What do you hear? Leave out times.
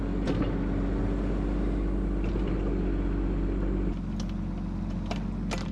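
Bobcat E10 mini excavator's diesel engine running steadily while the bucket digs into the slope, with scattered knocks and scrapes of the bucket against soil, rocks and roots.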